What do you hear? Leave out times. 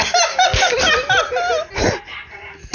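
Several people laughing together in a small room.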